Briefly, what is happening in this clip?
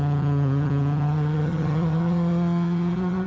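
Race car engine heard from inside its stripped, roll-caged cabin, climbing in pitch under acceleration, holding high.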